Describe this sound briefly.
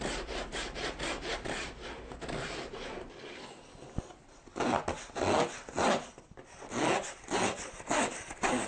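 A Japanese saw's replacement blade, taken off its handle and guided flat along a plywood block, sawing back and forth through a small wooden offcut.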